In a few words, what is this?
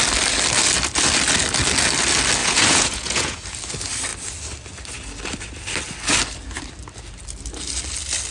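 plastic wrapping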